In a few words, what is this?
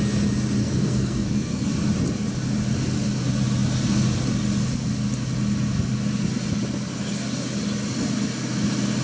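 work machine engine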